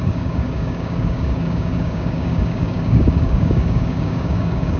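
John Deere tractor's diesel engine idling steadily while the rear linkage hydraulics are worked from the fender button, with a few short low knocks about three seconds in.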